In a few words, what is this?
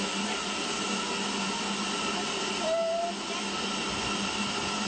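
steam locomotive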